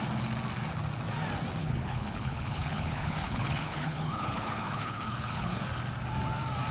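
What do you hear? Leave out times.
Several demolition derby cars' engines running and revving together in a pack, with the odd faint knock of a collision.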